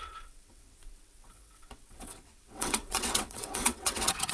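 Hand-cranked Chinese shoe patcher (cobbler's leather sewing machine) stitching through scrap leather: a few scattered clicks and knocks at first, then, from a little past halfway, rapid steady clicking as the needle mechanism runs stitch after stitch.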